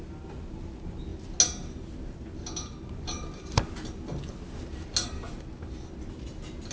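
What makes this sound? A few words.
clinks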